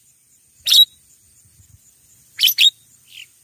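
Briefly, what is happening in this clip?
Javan myna (jalak kebo) calls.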